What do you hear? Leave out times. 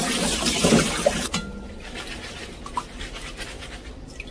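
Crisp crackling as fresh bok choy stalks are pulled apart and handled by hand, in a few short bursts.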